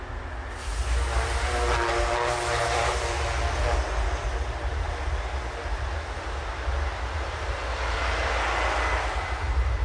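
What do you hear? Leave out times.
A rail vehicle passing close by, over a steady low rumble.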